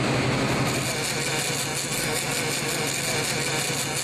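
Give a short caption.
Robotic MIG welding arc on aluminium, a steady hiss over a constant low hum.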